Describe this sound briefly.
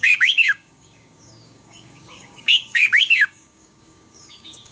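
Red-whiskered bulbul singing.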